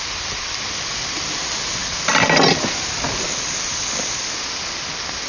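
Chanterelle mushrooms with onion and garlic sizzling steadily in a frying pan, with a brief louder clatter about two and a half seconds in and a few short knocks near the end.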